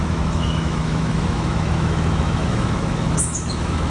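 Heavy truck's diesel engine running with a steady low drone while hauling a trailer loaded with crane counterweights, with a few brief high squeaks near the end.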